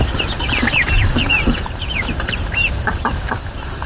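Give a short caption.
A flock of hens clucking and giving many short, high calls, with a few sharp knocks and scuffs as they peck and scratch in the dirt.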